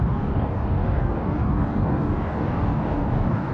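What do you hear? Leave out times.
Steady road traffic rumble from the elevated Coronado Bridge approach ramps overhead.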